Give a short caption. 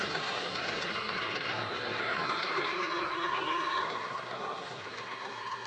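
A freight train of autorack cars rolling past: a steady rush and clatter of wheels on rail with faint squealing tones.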